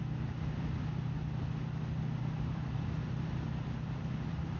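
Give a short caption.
Kawasaki Vulcan S 650cc parallel-twin engine running steadily at cruising speed, over wind and road noise.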